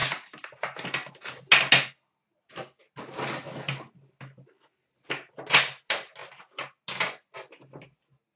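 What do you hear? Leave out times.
Cardboard shipping case and boxed trading-card boxes handled on a glass counter: a long run of sharp knocks, taps and clicks as boxes are lifted out and set down.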